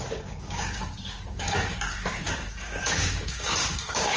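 Big cats, a leopard and a black panther, chewing and tearing at raw meat. The chewing and smacking comes in irregular bursts and is loudest about three seconds in and again near the end.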